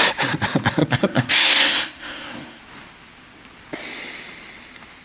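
A man breathing during a pause in speech: a few soft mouth clicks, then a loud breath a little over a second in and a fainter, longer one around four seconds in.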